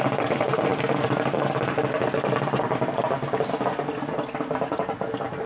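Water bubbling and gurgling in the base of a Khalil Mamoon Exotica hookah as a long draw is pulled through the hose. It starts suddenly, weakens over the last couple of seconds and stops shortly before the end.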